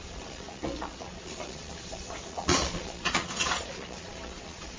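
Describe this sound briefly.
Dishes and cutlery being washed by hand at a kitchen sink.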